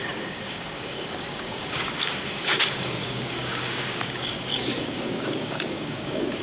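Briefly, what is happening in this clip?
Outdoor chorus of insects, a steady high-pitched trill.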